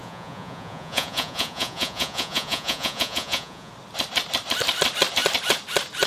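Airsoft electric rifle (AEG) firing two long full-auto bursts, each a fast, even string of sharp clicks at about eight shots a second, with a short pause between them.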